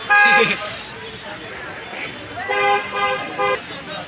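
Vehicle horns honking in the street: one short loud honk about half a second in, then a longer honk broken into about three beeps near the end.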